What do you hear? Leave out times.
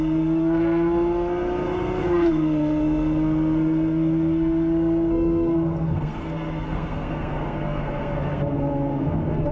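Ferrari 812 GTS's naturally aspirated V12 pulling hard through the gears. The engine note climbs steadily in each gear and falls sharply at each upshift. Later there are quick blips, with the pitch jumping up briefly on downshifts.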